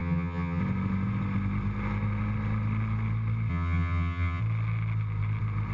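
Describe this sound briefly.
Steady engine and road noise of a moving road vehicle, with the engine's low hum rising and falling slightly in pitch.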